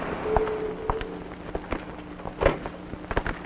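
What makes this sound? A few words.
clicks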